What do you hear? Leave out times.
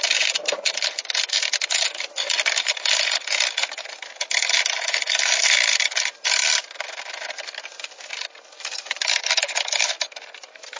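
Wooden boards and metal clamp bars being handled and set down on a workbench.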